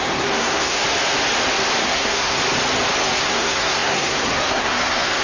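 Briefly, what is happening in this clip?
A pack of dirt-track modified race cars running hard around the oval, many engines overlapping in a loud, unbroken wall of engine noise with a wavering pitch as the cars rev through the turn.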